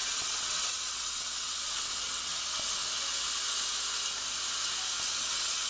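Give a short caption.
Hardware packing machine running with its vibratory bowl feeders: a steady, dense, hiss-like chatter of small metal screws and fittings vibrating through stainless-steel bowls and chutes.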